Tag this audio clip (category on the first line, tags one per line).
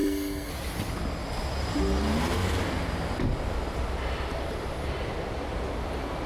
Soundscapes > Urban
car
carpark
parking